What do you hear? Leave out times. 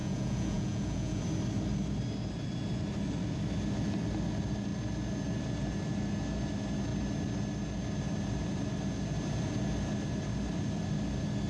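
Yak-42D's rear-mounted D-36 turbofan engines heard from inside the cabin beside the engine.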